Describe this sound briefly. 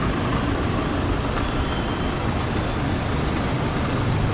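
Road traffic on a city street.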